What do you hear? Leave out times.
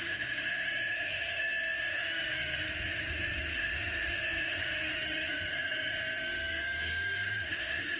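Radical SR3 1500 race car's motorcycle-derived four-cylinder engine at high revs, heard from the cockpit, pulling hard with quick upshifts: each shift is a sudden drop in pitch before the engine climbs again.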